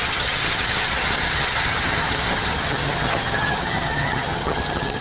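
Spoonfuls of cempedak fritter batter deep-frying in a wok of hot oil: a loud sizzle that slowly dies down, with a couple of light clicks near the end.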